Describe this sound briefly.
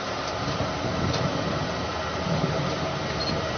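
Handling noise from wiring work: scattered clicks and knocks as heavy battery cables and tools are moved about.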